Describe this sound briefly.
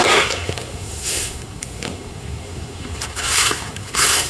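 Hands handling small plastic toys, containers and packaging over glass dishes of slime.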